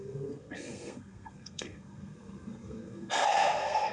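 A man breathing out close to the microphone: a faint breath about a second in, then a loud sigh near the end, with a small click between them.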